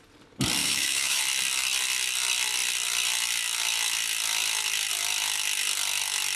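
Mountain bike's rear freehub buzzing as the rear wheel is spun by hand: a fast, even ratchet of pawl clicks that starts suddenly about half a second in and slowly fades as the wheel slows.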